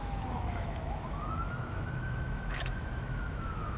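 A distant siren wailing slowly: a single tone slides down, sweeps back up a little after the first second, holds, then slides down again, over a low steady rumble.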